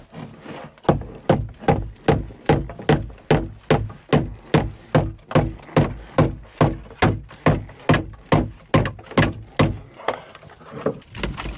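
Small hammer striking steadily, about two to three blows a second, knocking out the bolts that fasten a deck fitting on a wooden boat. Near the end the knocks come quicker and lighter.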